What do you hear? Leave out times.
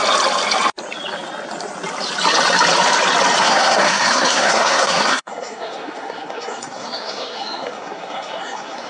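Ladle of hot laurel-berry oil and water poured through a strainer into a plastic bucket, splashing and trickling.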